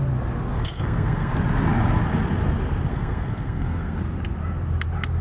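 Road traffic with a steady low hum and a vehicle passing about two seconds in. A few sharp metallic clicks of hand tools working on a motorcycle chain, with a quick run of them near the end.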